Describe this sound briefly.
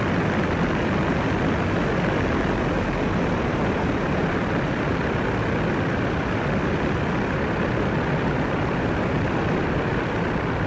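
Light aircraft's MWfly B25L 150 hp engine and propeller running steadily in flight, mixed with heavy wind rush over the outside-mounted camera.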